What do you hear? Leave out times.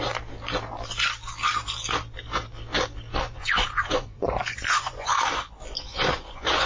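Crunching of frosty coloured ice cubes being bitten and chewed, close to the microphone, in a dense, irregular run of crunches.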